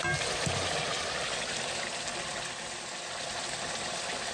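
Buffalo meat frying in a wok, a steady sizzle. The metal ladle strikes the wok with a ringing clank just after the start.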